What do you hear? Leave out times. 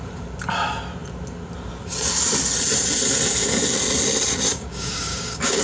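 Close-miked eating sounds: chewing with sharp, scattered mouth clicks and smacks.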